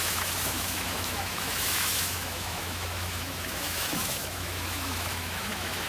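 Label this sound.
boat engine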